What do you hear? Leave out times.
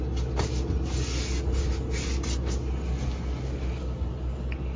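GE Profile French-door refrigerator running with a steady low hum, just powered up after its fresh-food evaporator fan motor was replaced.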